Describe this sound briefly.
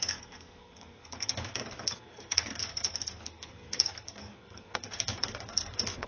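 K'nex ball machine running: plastic balls clattering and rattling through plastic tracks and elements in irregular bursts of clicks.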